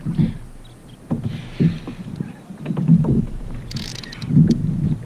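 Water slapping and knocking against a fishing kayak's hull in an irregular series of low thumps, with a couple of brief hissing splashes.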